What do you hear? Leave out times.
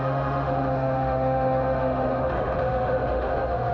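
A Yamaha TD1B two-stroke racing motorcycle's engine pulling hard under load, recorded onboard.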